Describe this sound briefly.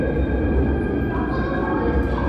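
Seoul Metro Line 2 electric subway train (5th-batch trainset 246) pulling into the station.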